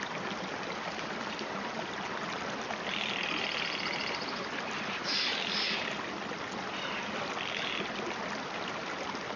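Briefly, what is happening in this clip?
Steady rush of flowing water.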